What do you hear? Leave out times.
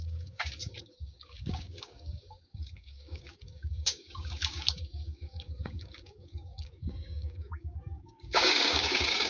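Rice being washed by hand in a plastic basin of water: water sloshing and grains rubbing in several stretches.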